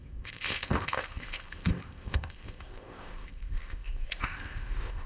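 Fishing tackle being handled on a kayak: rattling and clicking of rod, reel and lure that start about half a second in, with one sharp click a little over one and a half seconds in.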